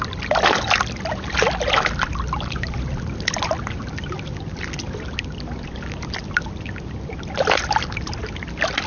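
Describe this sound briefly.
Small waves lapping against a rocky shore.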